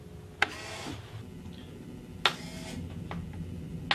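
Three sharp switch clicks about two seconds apart, each followed by a brief ringing tone, as the model tank's light switch is flipped, over a steady low hum.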